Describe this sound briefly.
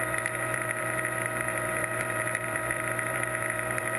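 Steady mechanical hum of an aquarium pump, a low drone with several fixed tones.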